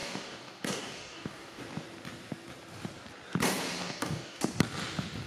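A basketball thudding and bouncing on a hardwood gym floor, each hit echoing around the large hall. There is a sharp hit at the start and another about half a second in, then a louder cluster of hits about three and a half seconds in as a jump shot comes down.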